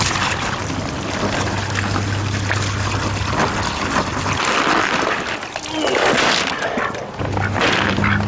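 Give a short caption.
Water from a garden hose pouring into plastic bags of pond pebbles and trickling and splashing out of holes in their bottoms onto concrete pavers, rinsing the dirt out of the stones. Several short, louder bursts break in.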